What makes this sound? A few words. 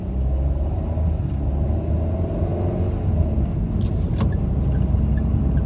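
car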